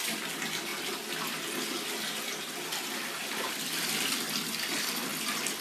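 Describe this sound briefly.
Water running steadily into a bathtub, splashing on the tub and on a small dog being washed.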